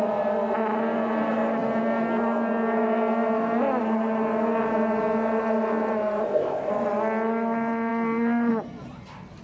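A long, steady horn note with several tones sounding together, held for about nine seconds and cutting off suddenly near the end.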